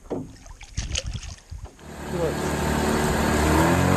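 A few light clicks and knocks, then a Mercury outboard motor running under way from about two seconds in. Its pitch rises as it throttles up and then holds steady, with the wash of water under the hull.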